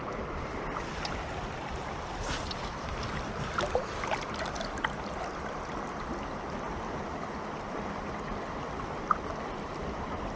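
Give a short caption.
Steady rush of flowing river water, with low wind rumble on the microphone.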